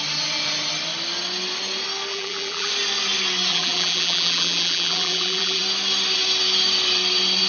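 Handheld electric tile cutter (angle-grinder type) cutting a large glossy floor tile, with a steady whine under a harsh hiss; it gets louder about three seconds in as the blade bites deeper.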